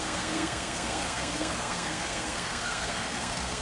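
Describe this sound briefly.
Cream sauce with chicken bubbling and sizzling at a boil in a stainless steel skillet over a high flame: a steady hiss.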